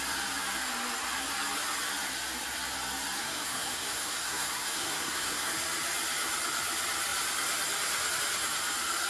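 Razor MX650 electric dirt bike, overvolted to 48 V, held at full throttle against the front brake in a burnout: its motor and chain drive whine with a pitch that slowly climbs, over a steady hiss of the rear tyre spinning on the concrete floor.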